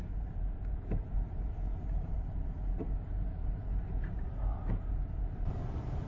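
A 1970 Buick Estate Wagon's 455 V8 running, heard from inside the cabin as a steady low rumble of engine and road noise. A faint tick comes about every two seconds during the first few seconds.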